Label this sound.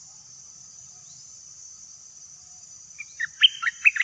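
bulbul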